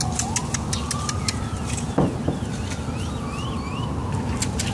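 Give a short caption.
Great-tailed grackles calling.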